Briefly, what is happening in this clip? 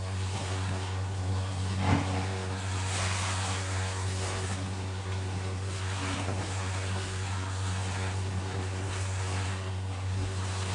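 Small waves washing on the shore with wind on the microphone.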